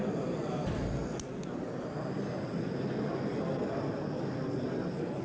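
Steady rushing hiss of a small handheld gas soldering torch heating a part until the solder melts and flows into the joint, with one sharp click just under one and a half seconds in.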